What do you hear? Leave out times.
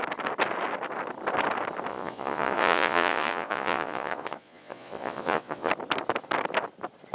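Wind buffeting the microphone.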